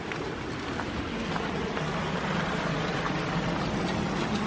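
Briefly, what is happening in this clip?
Steady outdoor rumble and hiss of street noise while walking on a snowy pavement, with faint light ticks over it.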